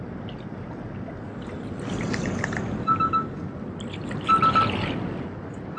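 Sea water washing and trickling among jetty rocks in a steady wash that swells about one and a half seconds in. From about two and a half seconds in come three short, loud, high-pitched chirping bursts of a few quick pulses each, spaced about a second and a half apart.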